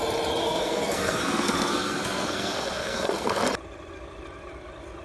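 Motor and gear drivetrain of a homemade six-wheel-drive RC truck whining as it drives. The pitch drops partway through, the sound swells, and it cuts off abruptly about three and a half seconds in.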